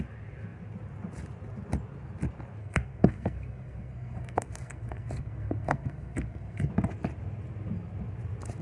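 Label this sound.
slime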